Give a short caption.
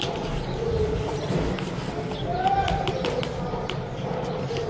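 Paper being handled on a tabletop: scattered light taps, clicks and crinkles from paper finger-claws and a folded paper packet.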